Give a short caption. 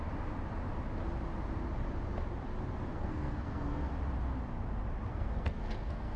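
Steady city street traffic: cars and taxis driving past on a wet multi-lane road, with a continuous low rumble.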